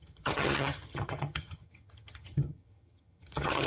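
Tarot cards being shuffled by hand: two loud bursts of dense papery riffling, one about half a second in and one near the end, with scattered card clicks and soft thumps on the table between.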